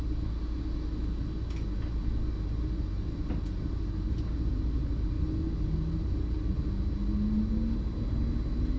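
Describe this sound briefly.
Cab of a BLS RABe 515 'MUTZ' electric multiple unit under way: a steady low rumble with the traction drive's whine rising slowly in pitch as the train picks up speed.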